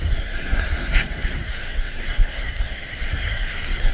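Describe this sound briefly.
Norco Bigfoot fat bike rolling along a packed snow trail, heard from a handlebar-mounted camera: a steady hiss of the wide tyres on snow over a low, uneven rumble of bumps and wind on the microphone, with occasional short clicks and rattles from the bike.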